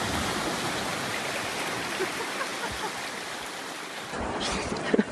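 Sea water splashing and small waves breaking in shallow surf around a swimmer, a steady rushing hiss that cuts off abruptly about three and a half seconds in.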